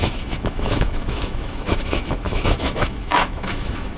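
Cotton fabric rustling and scrunching as hands gather it along the casing, working a safety pin and elastic through the bias tape in a string of irregular soft scrapes. One sharper, louder scrape comes a little over three seconds in.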